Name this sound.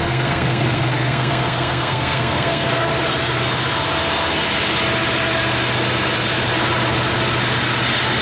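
freight train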